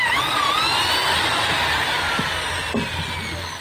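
Handheld electric drill boring into a wooden block, its motor whine dipping and recovering in pitch as the bit bites. Then the trigger is released and the drill spins down with a slowly falling whine. A single click comes about three seconds in.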